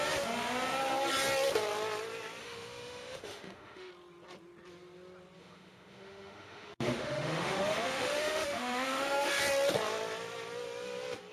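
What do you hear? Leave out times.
Race car engine at full throttle, revving up steeply through the gears under hard acceleration.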